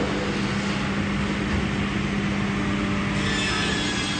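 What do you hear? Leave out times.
Automated sawmill log-processing line running: a steady electric-motor hum under continuous saw and conveyor noise.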